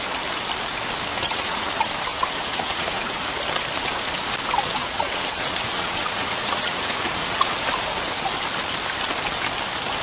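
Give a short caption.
Heavy rain falling steadily on a camping tent's roof, with individual drops ticking sharply here and there.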